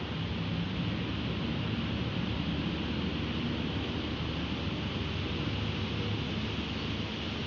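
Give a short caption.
Steady city background noise: a low, constant rumble with an even hiss over it and no distinct events.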